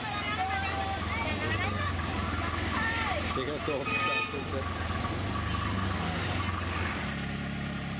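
Auto-rickshaw (tuk-tuk) engine running in slow stop-and-go traffic, with voices of people on the street over it in the first half. About three-quarters of the way in the engine hum changes to a steadier, slightly higher drone.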